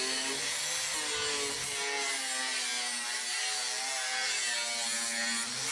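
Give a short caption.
Angle grinder cutting into the sheet steel of an old refrigerator panel.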